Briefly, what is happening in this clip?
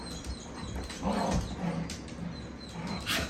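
Two dogs, a hound and a lab-hound mix, playing tug of war over a toy: short whimpers and yips among scattered clicks and scuffles on a hardwood floor.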